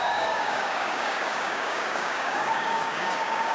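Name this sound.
audience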